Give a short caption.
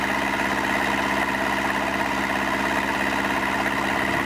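Engine of an irrigation motor pump running steadily, with the hiss of water spraying from large gun sprinklers.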